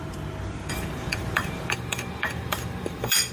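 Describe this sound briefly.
Stainless steel spoon clinking and scraping against a ceramic plate while stirring dry flour and spices.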